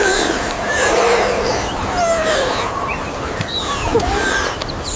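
Outdoor nature ambience: a steady hiss with a few short chirping animal calls scattered through it.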